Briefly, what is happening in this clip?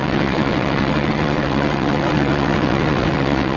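Steady drone of a training ship's engines and machinery: a deep, even hum under a constant hiss, unchanging throughout.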